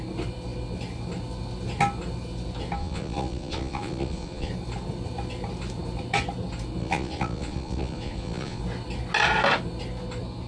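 Steel screwdriver clicking and ticking against the screws and metal frame of a dialysis machine's blood pump module as its DC motor is screwed in, with a few sharper clicks. Near the end comes a louder double clatter as the screwdriver is set down on the desk.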